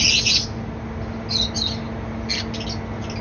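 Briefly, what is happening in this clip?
Lovebirds chirping.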